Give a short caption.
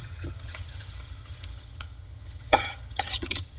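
Scattered clicks and knocks at irregular intervals.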